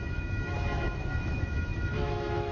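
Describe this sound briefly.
Diesel freight locomotive horns and a passing freight train.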